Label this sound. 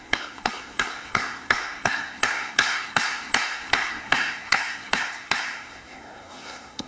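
knife chopping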